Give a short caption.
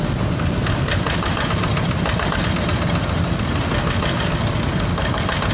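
Single-cylinder Yanmar diesel of a Quick G1000 hand tractor running steadily.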